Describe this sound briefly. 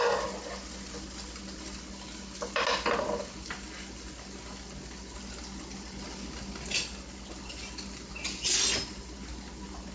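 Metal tongs scraping and clinking against a nonstick frying pan as browned beef short ribs and sautéed onions and green peppers are lifted out, over a faint sizzle from the pan.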